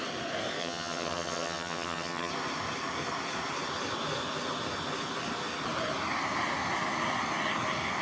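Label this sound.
propane torch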